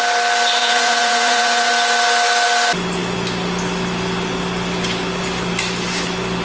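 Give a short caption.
Steady mechanical hum with a high hiss and several fixed tones.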